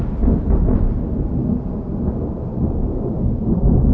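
Deep rumble of thunder, loudest at the start and slowly easing, with a couple of brief crackles about a second in.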